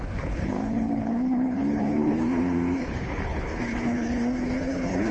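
Husqvarna enduro motorcycle engine under way, revving up through a gear about a second in, dropping off briefly near the middle as the rider shifts or rolls off, then pulling steady and rising and falling unevenly near the end over rough ground, with wind and track noise underneath.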